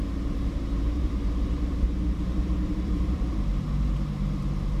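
Lamborghini Huracán's V10 engine running at low revs, heard from inside the cabin, as the car pulls away slowly. Its note steps down to a lower pitch about three and a half seconds in.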